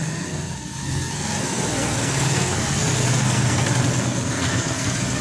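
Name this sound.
engine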